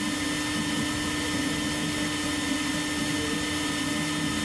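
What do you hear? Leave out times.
ShopBot CNC router's spindle running with a steady hum while a pointed V-bit carves lettering into a taped wooden board. The level swells slightly a few times as the cut moves along.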